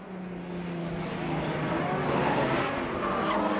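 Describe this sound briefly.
Drift cars' engines revving hard up and down while the tyres squeal and skid in slides.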